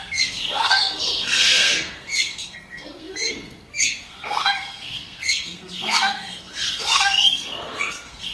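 Green-cheeked conures chirping: a series of short, sharp calls repeated every second or so.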